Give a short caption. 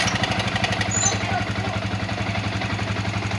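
Yamaha Vixion motorcycle's single-cylinder four-stroke engine idling steadily, just started, with a fast even pulse. This is the engine noise that the owner calls noisy (berisik) and wants to cure.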